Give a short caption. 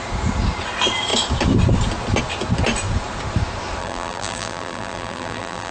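Scattered light clinks and knocks of cups, glasses and cutlery on a café table, over a quiet steady background.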